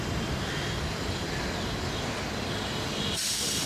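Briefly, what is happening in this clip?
Hyundai Rotem-built EMD GT38AC diesel-electric locomotive running slowly with a steady low engine rumble.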